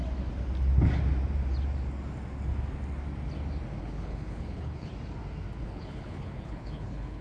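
City street traffic: a steady low rumble that swells about half a second in as a vehicle passes, then eases off.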